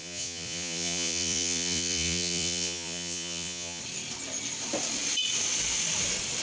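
A motor vehicle passing, a low rumble that swells and fades with its peak about two seconds in. A sharp click comes about five seconds in.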